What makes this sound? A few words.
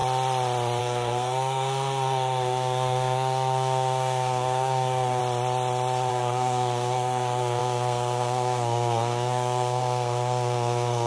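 chainsaw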